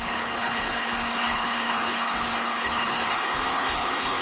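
Electric mixer-grinder blending watermelon chunks and mint leaves into juice, its motor running loud and steady with a high whine. About three seconds in, its pitch steps up slightly as the chunks turn to pulp.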